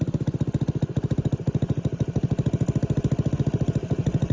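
Stripped-down Honda Ruckus scooter's single-cylinder engine running at idle with a fast, even putter, growing slightly louder toward the end.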